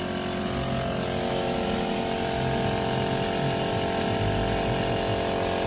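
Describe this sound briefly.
Spray painting: the steady hiss of a compressor-fed paint spray gun over the running hum of its air compressor.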